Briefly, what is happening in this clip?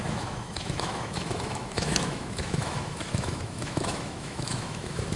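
Oldenburg horse trotting under saddle on sand arena footing: a steady run of hoofbeats.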